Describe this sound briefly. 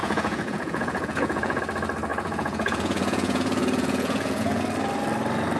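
Yamaha quad bike engine running.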